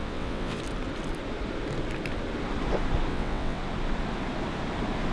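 Steady rushing water, a loud even hiss, with a few faint clicks over it.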